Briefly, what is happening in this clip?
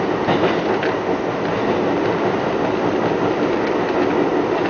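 NYC Subway R68A train heard from inside the car while running at speed: a steady rumble of wheels on rail, with an occasional sharp click.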